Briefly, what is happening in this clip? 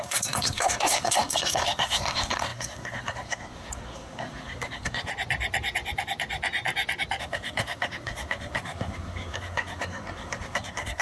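Dog panting rhythmically with its tongue out.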